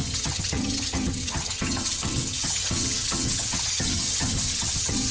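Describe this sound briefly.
Sliced onions sizzling and crackling in hot oil in a nonstick pan while being stirred with a wooden spatula.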